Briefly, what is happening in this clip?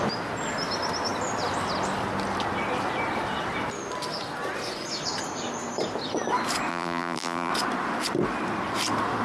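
Cleaver cutting a green pepper into small pieces over a wooden mortar: scattered sharp cuts.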